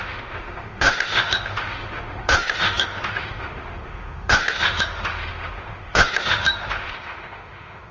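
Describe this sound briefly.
CZ 512 semi-automatic .22 WMR rifle with a moderator on the muzzle, firing.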